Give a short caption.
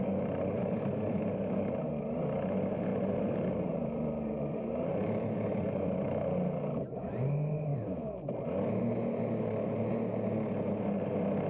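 Running drive of a radio-controlled model pusher tug, close up. It hums steadily, with its pitch rising and falling as the throttle changes.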